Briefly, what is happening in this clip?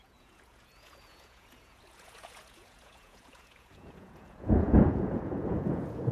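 Rain hiss building slowly.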